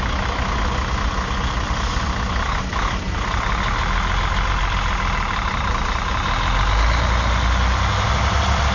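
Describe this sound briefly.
Diesel engine of a 2007 Sterling L9501 truck tractor idling steadily.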